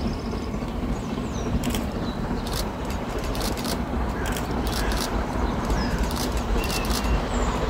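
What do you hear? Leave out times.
Birds chirping over a low rumble as a distant double-headed steam train approaches, slowly growing louder.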